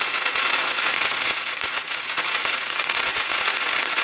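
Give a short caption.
Wire-feed welder arc crackling steadily while welding a crack in a rusty steel siren horn.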